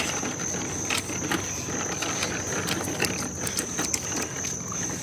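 Rumbling, rattling noise of riding a bicycle, with the handheld phone's microphone jostled and rubbed, giving many small irregular clicks and knocks. A steady high-pitched tone sounds throughout.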